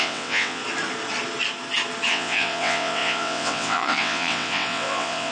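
A small dog barking and yapping in quick short calls, about two or three a second, at a running canister vacuum cleaner, whose motor hums steadily underneath.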